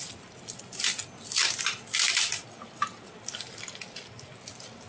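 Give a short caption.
Small kitchen knife slicing through a hand-held bunch of fresh amaranth (chaulai) leaves and tender stems, chopping them fine.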